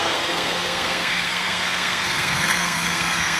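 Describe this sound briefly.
Angle grinder running steadily with its disc pressed against a rusty steel knife blade.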